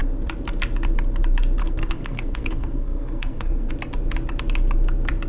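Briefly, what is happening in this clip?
Continuous typing on a Niu Mini 40% aluminium mechanical keyboard fitted with lubed and filmed C³Equalz TKC Kiwi tactile switches and PBT keycaps: a dense, fast run of key clacks, with a few brief lulls.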